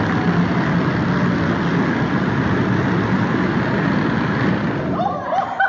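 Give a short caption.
Steady, echoing noise of children riding a bicycle and a battery-powered ride-on toy jeep across a concrete floor in a large metal-walled building.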